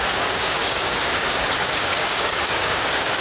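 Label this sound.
rain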